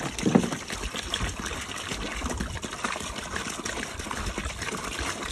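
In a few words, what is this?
hose water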